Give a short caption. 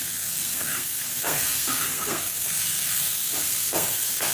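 Black chickpeas and onions sizzling in a metal pan while a spatula stirs them, scraping against the pan half a dozen times.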